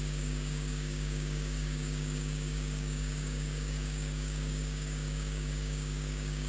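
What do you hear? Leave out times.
Steady electrical hum and hiss with a thin high whine, from the nest-box webcam's audio feed.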